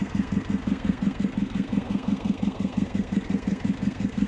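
Fishing boat's engine idling, a steady rhythmic throb of about seven beats a second.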